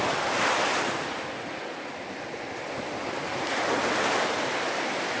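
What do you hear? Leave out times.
Small waves breaking and washing up a sandy beach, the surf swelling and easing several times.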